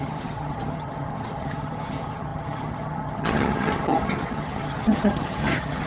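Steady low electrical hum in a small room, broken about three and a half seconds in by a sharp click and, a second later, two short low sounds in quick succession.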